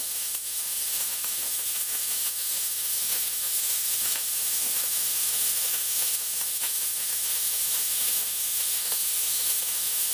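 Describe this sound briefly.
Marinated beef strips sizzling steadily in a frying pan, with a few light clicks and scrapes as metal tongs stir the meat.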